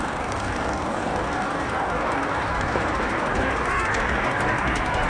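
Steady outdoor street background noise: an even low rumble and hiss with no distinct event.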